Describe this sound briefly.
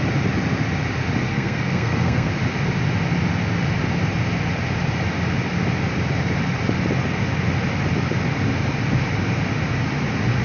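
Steady road and engine noise of a car driving at highway speed, heard from inside the cabin.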